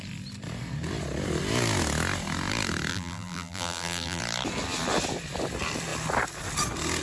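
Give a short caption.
Motocross dirt bike engines revving hard, the pitch climbing and falling again and again as the throttle opens and closes.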